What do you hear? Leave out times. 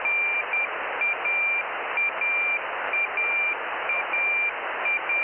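Morse code (CW) telemetry beacon from the Jugnu CubeSat heard through a radio receiver: a single high beeping tone keyed on and off in dots and dashes over steady receiver hiss.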